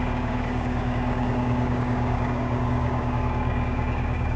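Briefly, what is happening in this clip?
International 9100 grain truck's diesel engine idling steadily.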